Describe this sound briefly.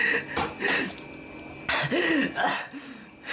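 A man's short non-word vocal noises, gasps and grunts, in quick bursts, with a few sharp clicks or knocks.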